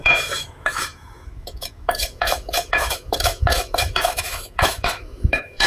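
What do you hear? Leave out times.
Wooden spatula scraping and knocking against an earthenware pot as ragi flour is stirred into hot jaggery syrup to make laddu dough.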